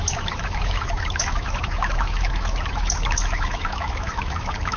Court-St.-Étienne, Belgique - A river
A small river, called "Le Ry d'Hez".